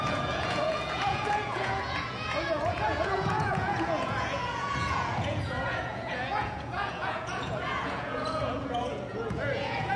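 Many voices of spectators and players talking and shouting over each other in a gym during live basketball play, with a basketball being dribbled on the hardwood floor underneath.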